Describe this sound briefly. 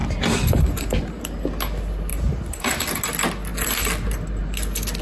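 Keys jangling and scattered metal clicks and knocks from a front door's lock and handle as the door is opened.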